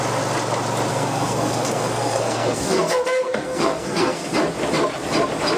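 A motorised rail fire-patrol trolley running steadily along the track with a low hum. About two and a half seconds in it gives way to a steam locomotive heard from its cab: a short whistle note, then rhythmic exhaust chuffs, about three a second.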